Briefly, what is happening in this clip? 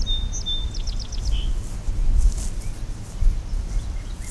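Outdoor ambience: a low, gusting rumble of wind on the microphone, with small birds chirping in quick repeated notes.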